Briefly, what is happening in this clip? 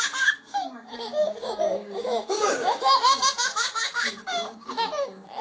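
A baby laughing, in bout after bout of laughter.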